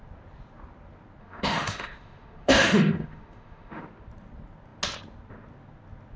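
A man coughing close to the microphone: a few short, sudden coughs, the loudest about two seconds in.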